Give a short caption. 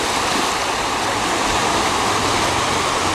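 Small sea waves breaking and washing up on a sandy beach: a steady, continuous rush of surf.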